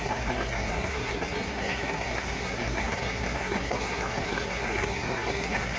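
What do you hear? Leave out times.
A pot of food boiling on the stove: a steady bubbling with fine crackle, over a faint steady hum.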